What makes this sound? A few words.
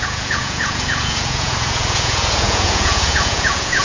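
bird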